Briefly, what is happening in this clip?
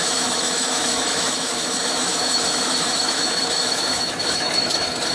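Atlas metal lathe running in back gear, loud, with a steady high whine from the gearing, while an internal threading tool takes a light spring cut in a steel bore.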